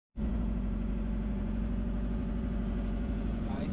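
Outrigger bangka boat's engine running loudly and steadily, a low drone that cuts in abruptly about a third of a second in. A voice begins near the end.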